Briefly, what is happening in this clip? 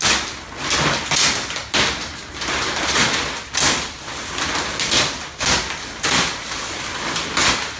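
Thick plastic sheeting crinkling and rustling as it is cut and pulled off a kayak.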